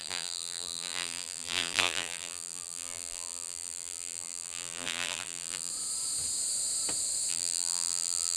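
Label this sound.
insects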